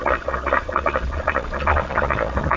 two hydrophonic microphones (stereo) lowered into water over a wall.
United Kingdom, European Union, 5 March 2013, 12:45